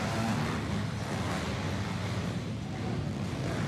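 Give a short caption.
Several small pit bike engines running at race pace together around a dirt track, a dense, steady engine noise with no single bike standing out.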